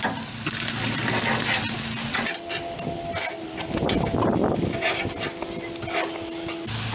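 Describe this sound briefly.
Chicken sizzling on the hot grates of a gas grill, with metal tongs clicking and scraping against the grates as the pieces are flipped.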